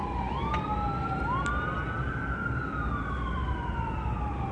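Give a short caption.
Emergency-vehicle siren wailing.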